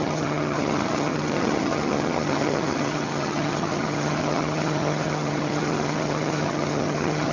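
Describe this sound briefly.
Single-engine light aircraft's piston engine and propeller running steadily at takeoff power through the ground roll and lift-off.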